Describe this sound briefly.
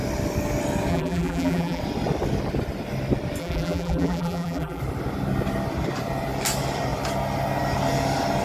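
Engine machinery running on a construction site.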